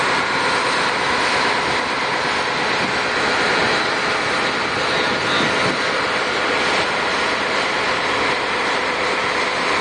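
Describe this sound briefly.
Fishing boat under way at speed: a steady rush of wake water and wind on the microphone over the drone of the boat's engine.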